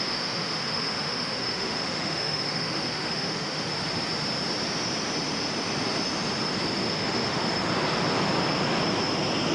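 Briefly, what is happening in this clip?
Canadair CT-114 Tutor jet's turbojet engine running.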